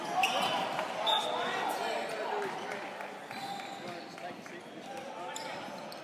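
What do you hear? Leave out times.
Indoor basketball game in an echoing hall: players' and spectators' voices, with a basketball bouncing on the hardwood floor.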